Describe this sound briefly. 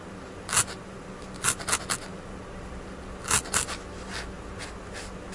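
A felting needle stabbing wool fibres into a foam felting pad: a string of short, sharp stabs.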